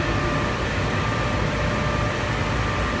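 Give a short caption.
CNC fabric cutting table running while cutting marine canvas: a steady mechanical hum and rush of air, with a thin whine from the moving gantry that comes and goes.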